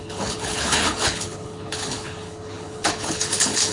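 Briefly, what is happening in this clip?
Knife cutting packing tape along the seams of a cardboard box: several runs of scratchy slicing and crackling cardboard.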